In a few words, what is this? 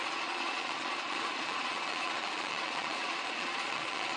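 lathe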